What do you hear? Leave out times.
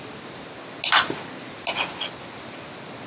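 Computer mouse clicking over near silence.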